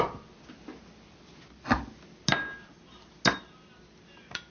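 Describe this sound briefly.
Half a dozen sharp knocks and taps at irregular intervals: white ceramic bowls and a plastic rice paddle knocking against each other and a stone countertop as rice is served from a rice cooker.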